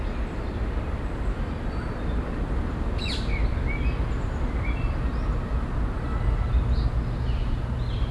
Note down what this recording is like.
unter schnur baum - stereofeldaufnahmen, im juni 08 - nachmittags, project: klang raum garten/ sound in public spaces - in & outdoor nearfield recordings